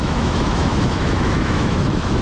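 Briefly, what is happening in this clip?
Steady low road rumble of a car being driven, tyres and engine running at an even speed.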